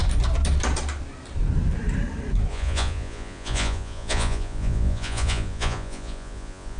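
Typing on a computer keyboard: irregular runs of keystrokes with short pauses between the bursts.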